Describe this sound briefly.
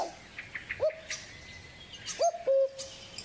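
Caged pet birds calling.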